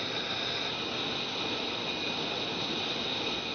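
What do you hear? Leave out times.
An F-35's jet engine running on the ground: a steady rushing noise with a high whine on top.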